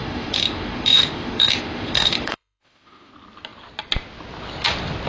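Ratchet wrench clicking in short, even strokes about two a second while loosening the nuts on a transaxle side plate. It stops abruptly about two and a half seconds in, after which there are only a few light metallic clicks.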